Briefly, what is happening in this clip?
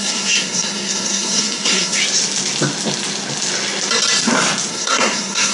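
Egg with fish fingers frying in a pan, sizzling steadily. Kitchenware clatters a few times.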